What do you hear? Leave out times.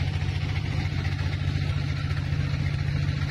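Band sawmill running steadily as its blade saws through a log: a constant low drone with an even rushing noise above it, unchanging throughout.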